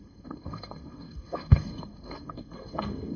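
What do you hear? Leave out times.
A person chewing a mouthful of food with the mouth closed, close to the microphone: soft wet mouth sounds and small clicks.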